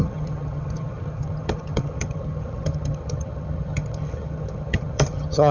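Computer keyboard being typed on: a sparse run of light key clicks as a Linux 'su -' command and a password are entered, with one firmer keystroke about four and a half seconds in.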